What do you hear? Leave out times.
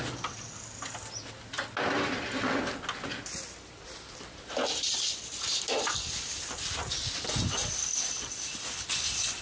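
A metal roofing panel being pushed up and slid onto a shed roof.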